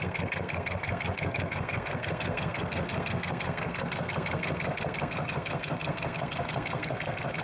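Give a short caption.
Isuzu 2AB1 two-cylinder marine diesel engine running steadily at idle, a dense, even diesel clatter on test run.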